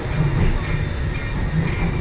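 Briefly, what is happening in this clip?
Cabin noise inside a Siemens Modular Metro train running through a tunnel: a loud, steady rumble of wheels and running gear.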